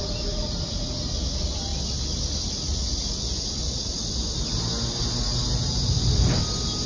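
Cicadas singing in a steady, high-pitched chorus, with a few faint bird chirps near the start.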